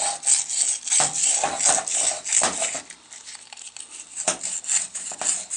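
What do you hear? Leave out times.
Fine emery cloth rubbed hard inside the metal bore of a Hydro-Gear hydraulic pump housing where the shaft bearing sits, cleaning out debris: a scratchy scraping made of many quick strokes.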